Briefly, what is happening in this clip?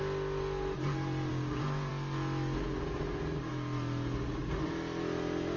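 A GTO-class Chevrolet Nova race car's V8, heard loud from inside the cockpit at racing speed. It revs up hard on the straights and falls back under braking for the corners, with abrupt breaks in the note at the gear changes.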